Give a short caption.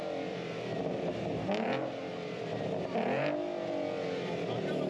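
Ford Mustang revved repeatedly, its engine note sweeping up and falling back.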